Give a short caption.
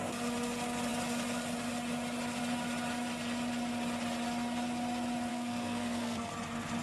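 Claas Jaguar 870 self-propelled forage harvester chopping maize, its engine and chopper running steadily under load with a steady hum. The tone shifts slightly a few times.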